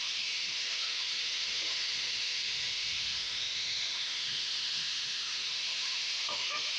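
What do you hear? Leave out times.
Chopped red onions sizzling steadily in hot oil in a stainless steel pot.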